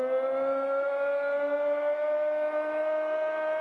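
A boxing ring announcer's voice drawing out the fighter's name 'Ortiz' in one long, loud held call, its pitch slowly rising.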